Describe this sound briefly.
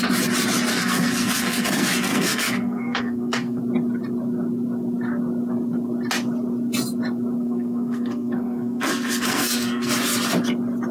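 Paintbrush scrubbing a wet coat of liquid clear and phthalo blue across a canvas, in stretches of brisk strokes with small clicks among them. A steady low hum runs underneath.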